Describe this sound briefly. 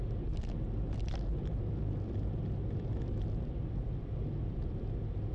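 Steady low road and engine rumble of a moving car heard from inside its cabin.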